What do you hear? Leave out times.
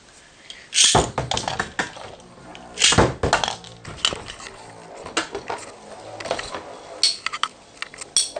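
Beyblade spinning tops and their plastic launchers clicking and knocking as they are handled.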